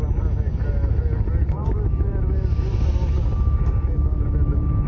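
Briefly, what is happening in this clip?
Helicopter rotor thudding in a steady, pulsing low rumble, with voices over it.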